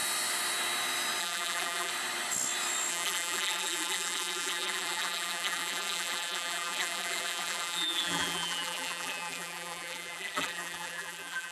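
Table saw running steadily with its motor whine, with a few light knocks. About seven and a half seconds in it is switched off, and the whine falls in pitch as the blade spins down.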